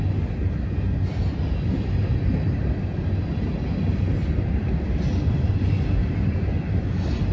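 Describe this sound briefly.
Freight train of covered hopper cars rolling past: a steady rumble of steel wheels on rail, with scattered clicks and knocks from the wheels and cars.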